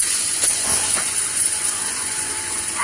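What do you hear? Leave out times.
Spiny gourd curry with ground peanut paste sizzling in a stainless steel pot while a metal spoon stirs it, scraping and knocking against the pot now and then. The sizzle slowly dies down as the paste is mixed through.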